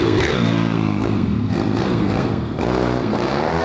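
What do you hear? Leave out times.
Small pit bike's single-cylinder engine revving.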